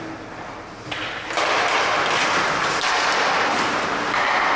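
Ice hockey play: skate blades scraping across the ice in three loud bursts, the first about one and a half seconds in, with knocks of sticks and puck.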